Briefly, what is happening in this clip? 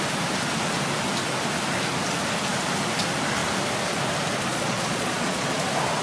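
Steady monsoon rain falling, a constant even hiss with scattered sharper ticks of single drops.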